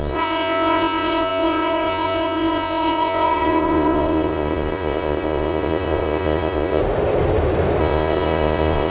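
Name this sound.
train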